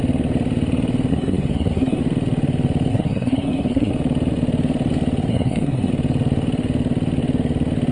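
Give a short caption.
Dirt bike engine running steadily while being ridden, its note holding at an even, low speed with little revving.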